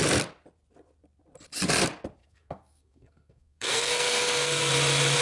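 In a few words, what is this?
jigsaw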